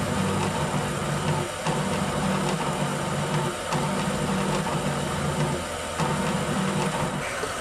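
New Matter MOD-t 3D printer's stepper motors driving the print bed back and forth during its automatic bed calibration, as the head is lowered step by step until it senses the bed. A steady motor hum that breaks off and resumes about every two seconds as the bed changes direction.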